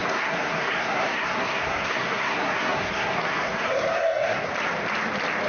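Arena audience applauding between points of a badminton doubles match, a dense, steady patter of many hands clapping. About four seconds in, a brief single call rises above the clapping.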